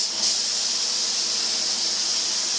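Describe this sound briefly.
Siphon-feed spray gun spraying paint: a steady high hiss of compressed air and atomised paint.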